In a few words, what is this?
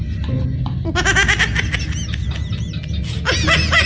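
laughter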